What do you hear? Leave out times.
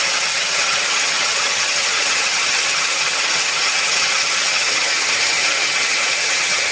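SDS rotary hammer drilling into a concrete block, running steadily under load with no pause.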